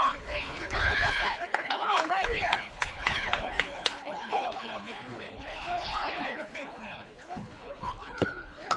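Overlapping voices of spectators and players talking and calling out at a softball field, with several sharp knocks in the middle and another near the end.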